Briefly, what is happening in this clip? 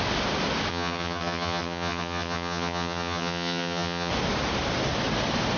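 Steady street ambience: an even, continuous hiss of outdoor noise with no distinct events.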